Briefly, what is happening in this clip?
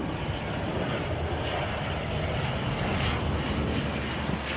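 British Airways Boeing 747-400's four Rolls-Royce RB211 turbofans at takeoff thrust: a loud, steady jet roar as the aircraft lifts off and climbs away.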